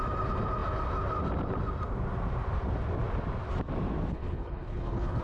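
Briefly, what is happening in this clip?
Riding on a personal electric vehicle at speed: steady wind and road rumble on the microphone, with the motor's steady whine rising slightly in pitch.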